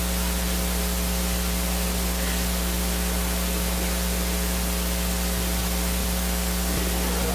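Steady electrical hum with a constant hiss, a low drone carrying a stack of fainter higher tones, unchanging throughout.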